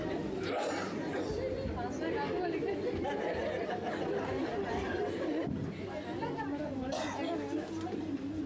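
Indistinct chatter: several people talking at once, with no clear single voice.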